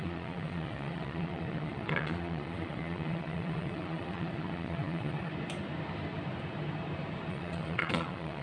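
Steady low background hum with two brief rustles of wire being handled, about one and a half seconds in and near the end.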